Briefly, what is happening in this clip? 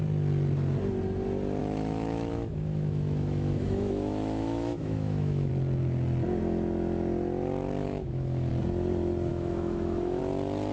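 Ducati Hypermotard 821 SP's L-twin engine through a full Termignoni exhaust with dB eater, heard from on the bike. The engine note climbs under throttle and falls away again, over and over, as the bike accelerates and backs off between bends.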